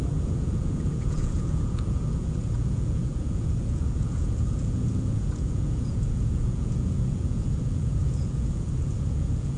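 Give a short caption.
Steady, loud low rumble with no breaks, over a faint thin steady tone.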